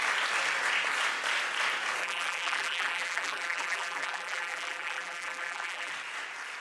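Audience applauding, the applause fading away gradually through the last few seconds.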